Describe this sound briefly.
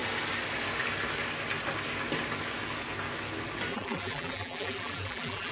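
Raw chicken pieces dropped into a hot stainless steel pan, sizzling steadily, with a few sharp knocks of a spatula against the pan as the chicken is stirred.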